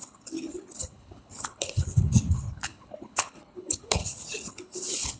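Homemade slime being kneaded and squeezed by hand, giving irregular sticky clicks, small pops and squelches. A dull bump comes a little after one and a half seconds in.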